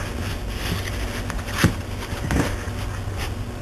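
Soft scuffling and a few brief knocks as a Chinese Crested dog tugs at a toy held in a hand, over a steady low hum.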